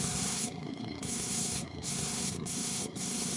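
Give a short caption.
Airbrush spraying paint onto a small die-cast car body, the hiss turning on and off in many short bursts with a few longer passes. Underneath, the air compressor runs with a steady hum.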